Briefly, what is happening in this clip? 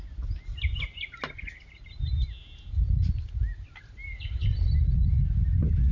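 Small birds chirping, with a few sharp clinks and scrapes of a metal spatula against a frying pan and plate as food is served.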